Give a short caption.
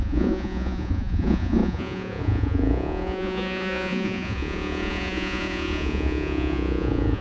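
Dirt bike engine revving up and dropping back again and again as it is ridden slowly over a steep, slippery mud trail, with knocks from the bike over the rough ground.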